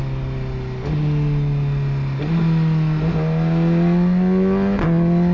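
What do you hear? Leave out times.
Suzuki GSX-R1000 inline-four engine accelerating through a run of quick upshifts, its note climbing and dropping back at each shift.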